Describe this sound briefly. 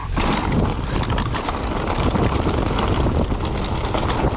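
Loud wind noise buffeting the microphone, with tyre rumble, as an electric mountain bike is ridden down a dirt trail. The noise drops out briefly a few times.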